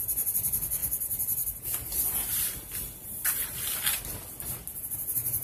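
Watercolour pencil scribbling on paper in quick, even back-and-forth strokes, faint. It breaks off about two seconds in for a few light taps, then the strokes resume near the end.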